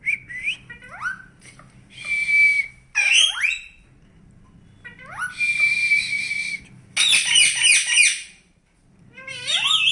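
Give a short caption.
Rose-ringed parakeets calling.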